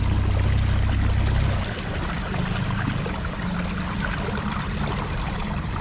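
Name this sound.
boat motor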